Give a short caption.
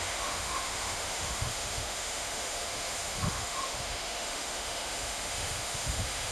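Two-car diesel multiple unit pulling out of the station and moving away, an uneven low rumble that fades with distance.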